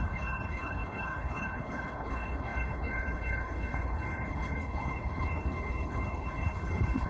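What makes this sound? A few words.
train horn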